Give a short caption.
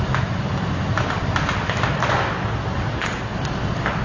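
Semi-truck's tyres rolling over bubble wrap, popping the bubbles in scattered sharp pops over the steady low rumble of the truck's diesel engine.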